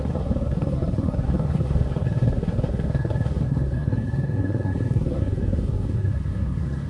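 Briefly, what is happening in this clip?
Helicopter in flight heard from inside the cabin.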